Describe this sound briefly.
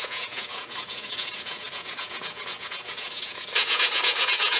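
Hand sanding and scraping on a Harley-Davidson Sportster rear fender.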